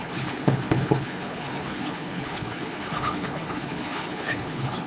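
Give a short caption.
Handling noise of macrame knotting on a plywood shelf board: cord rustling and scattered light taps and knocks of the wooden board.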